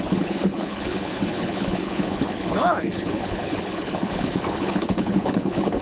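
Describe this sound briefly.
Runners of a DN ice yacht skating fast over clear lake ice: a steady low hum over a continuous hiss, mixed with wind on the microphone.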